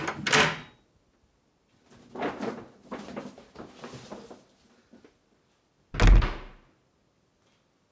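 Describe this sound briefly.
Kitchen cupboard doors being banged open and shut one after another.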